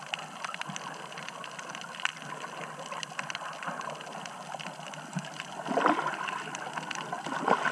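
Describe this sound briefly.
Underwater ambience heard through a submerged camera.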